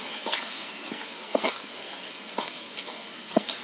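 A ladle stirring a wet flour-and-yogurt batter in a bowl: irregular soft taps and scrapes over a faint hiss.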